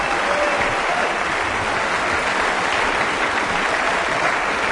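Rock concert audience applauding, a dense steady clatter of many hands.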